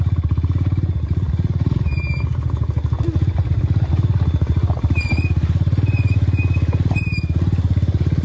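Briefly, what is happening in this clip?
Motorcycle engine running steadily under way on an off-road ride.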